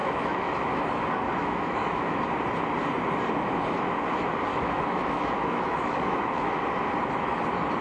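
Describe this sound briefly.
Running noise of a JR 221 series electric multiple unit, heard inside the motor car KuMoHa 221-70. It is a steady, even rumble and hiss of wheels on rail and the car underway, with no change in level.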